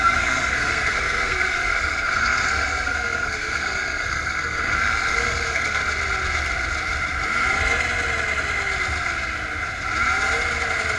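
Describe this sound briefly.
Two-stroke race snowmobile engines running at idle in a staging line.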